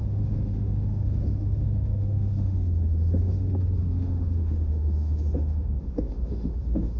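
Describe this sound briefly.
Jeep engine and drivetrain rumbling low and steady, heard from inside the cab while driving slowly over rough grassy ground.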